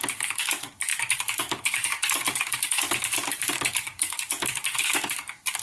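Fast typing on a Razer BlackWidow Chroma X mechanical keyboard with Razer Green switches: a rapid run of sharp, clicky keystrokes broken by a few short pauses.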